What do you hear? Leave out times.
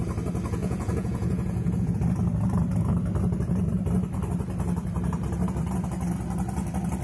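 500+ hp 357 cubic inch small-block Chevy V8 running through 3-inch Flowmaster Flow FX straight-through mufflers. It idles steadily.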